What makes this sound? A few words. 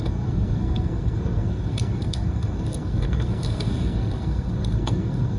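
laptop repair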